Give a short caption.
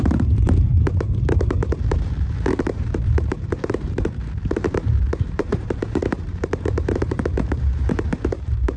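Fireworks display: a few single bangs, a short lull.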